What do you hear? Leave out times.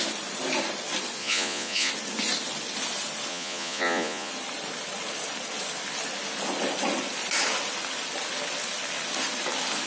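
Metal spatula scraping and knocking against a stainless steel wok while vegetables sizzle in hot oil during stir-frying. The knocks come in quick runs.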